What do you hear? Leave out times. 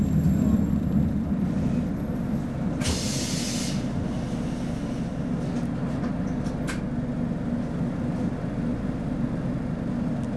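Cabin sound of a Roslagsbanan X10p electric train standing at a platform.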